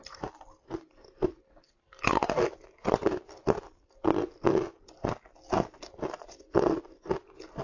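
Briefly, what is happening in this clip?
Ice being bitten and chewed.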